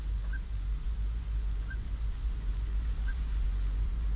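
Car driving through a flooded street in rain, heard from inside the cabin: a steady low engine and road rumble under a hiss of rain and water. A short high chirp comes about every second and a half.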